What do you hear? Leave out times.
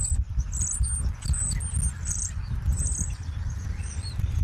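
Small songbirds chirping, many short high-pitched calls one after another, over wind gusting and rumbling on an outdoor microphone.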